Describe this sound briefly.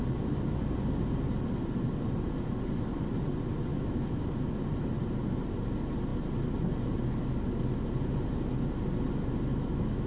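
Running sound of a Nissan Diesel KC-UA460HSN one-step city bus with a Fuji Heavy Industries 7E body, heard from on board: a steady diesel engine drone.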